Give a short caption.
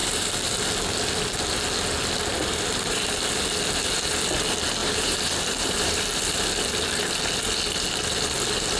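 Onions and ginger-garlic paste gently sizzling in mustard oil in a cast-iron kadhai on low heat as they are stirred. The sizzle is faint and steady.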